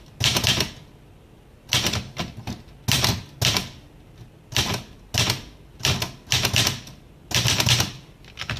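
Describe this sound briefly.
Olivetti Lettera 32 manual portable typewriter being typed on: sharp clacks of the typebars striking the platen come in quick groups with short pauses between.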